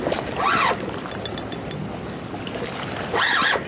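Spinning reel's drag buzzing in two short bursts, its pitch sweeping up and down, as a hooked butterfly ray pulls line against it, with a quick run of clicks in between.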